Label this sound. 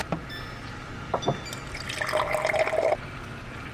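kitchen cooking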